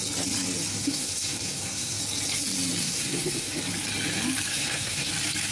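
Chopped aromatics and mushrooms sizzling in oil in a wok, a steady hiss, with a few light clicks and a spatula stirring near the end.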